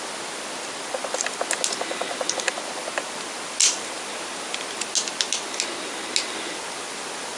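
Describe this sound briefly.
Small hard plastic toy pieces from a Kinder Surprise egg clicking and tapping as they are handled and fitted together by hand. The clicks come in scattered bunches.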